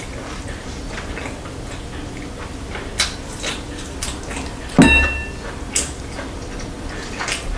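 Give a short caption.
Close-up eating sounds of chicken being eaten by hand: chewing, wet mouth noises and scattered small clicks.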